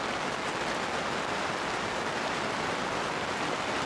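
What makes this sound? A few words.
rain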